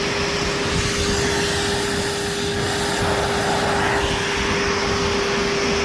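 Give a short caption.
Bauer shop vac running steadily on its blower (exhaust) setting with a constant motor whine, forcing air through the hot tub's plumbing to blow leftover water out of the jets so it can't freeze over winter.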